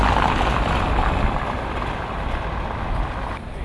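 Street traffic: a car driving past close by, with engine and tyre noise over a low rumble. The sound drops away abruptly near the end.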